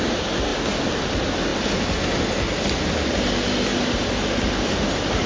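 Mountain stream rushing steadily, an even wash of water noise.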